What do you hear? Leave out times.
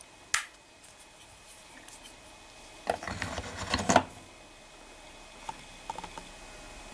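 Clicks and clatter of a Geiger counter's metal probe being handled and pushed into its holder on the set.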